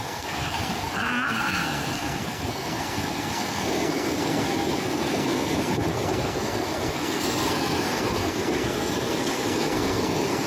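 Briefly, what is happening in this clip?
Ocean surf breaking and washing up the beach.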